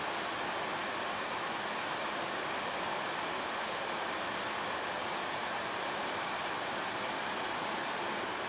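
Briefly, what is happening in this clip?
Steady rain falling over rooftops and streets, an even hiss with no let-up.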